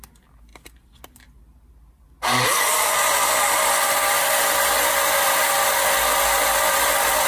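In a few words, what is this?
blender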